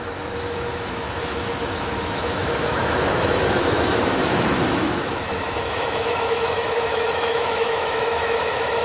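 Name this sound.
freight train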